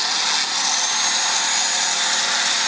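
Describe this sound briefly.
Electric angle grinder with a sanding disc running continuously while sanding and shaping a wooden slingshot fork; its high whine wavers as the disc bears on the wood.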